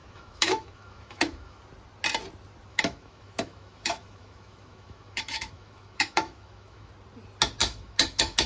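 Metal spatula scraping and knocking against an aluminium pot as rice is stirred: sharp, irregular clinks about one or two a second, coming quicker near the end, with a louder metal clank just before the end.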